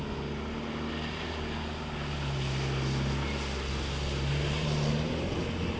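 An off-road vehicle's engine running steadily, its pitch lifting a little in the middle and easing toward the end, over a steady hiss.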